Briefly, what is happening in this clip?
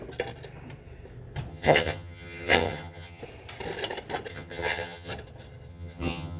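Wrench clinking and clicking against the brake line fittings on a master cylinder as the lines are loosened, in irregular metal taps.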